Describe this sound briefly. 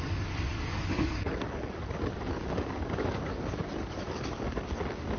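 State Railway of Thailand passenger train running along the track at speed, heard from an open carriage window: the steady running noise of wheels on rail, with air rushing past.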